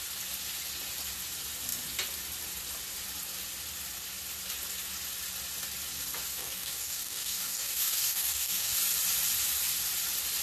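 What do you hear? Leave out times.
Thin ground-beef patty sizzling steadily in a hot, oiled griddle pan, as its first side finishes cooking.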